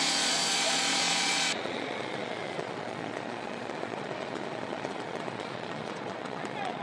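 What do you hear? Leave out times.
Gas-powered rescue saw running at full speed at a metal gate, a steady high-pitched engine whine with a harsh, gritty edge.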